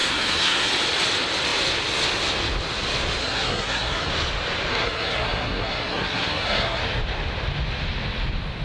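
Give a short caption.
Airbus A400M's four TP400 turboprops and eight-bladed propellers running as the aircraft flies low past, a steady loud drone with low rumble and a high whine that sags slightly in pitch as it passes.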